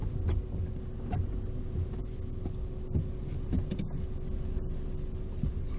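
A 4x4's engine idling, heard from inside the cabin as a steady low rumble with a faint steady hum. Scattered light clicks and knocks sound over it.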